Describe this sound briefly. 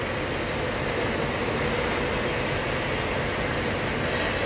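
Steady machinery noise.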